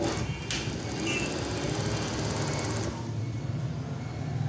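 Industrial single-needle lockstitch sewing machine test-stitching through fabric, with a couple of clicks at the start and then a rapid steady run of stitches. About three seconds in, the stitching stops and the motor hums on. The machine is stitching cleanly without breaking the thread after its bobbin-thread pickup was adjusted.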